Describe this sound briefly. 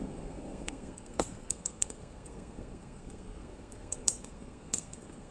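Small, struggling campfire crackling faintly, with a handful of sharp, scattered pops and snaps.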